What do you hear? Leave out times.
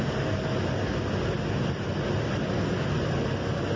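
Valley Metro light rail train running, heard from inside the passenger car: a steady running noise with faint whining tones that come and go.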